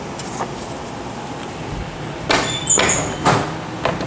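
A punched-card deck being stacked and handled at an IBM 082 card sorter: low steady background at first, then a run of sharp knocks and clacks starting a little under two and a half seconds in.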